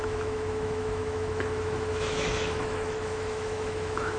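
A steady single-pitched hum holding one unchanging tone, with a fainter low hum beneath it and a brief soft hiss about two and a half seconds in.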